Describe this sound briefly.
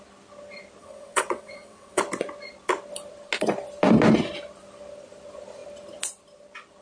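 Irregular clicks, taps and knocks of small parts and tools being handled during battery-pack work, over a steady faint electrical hum.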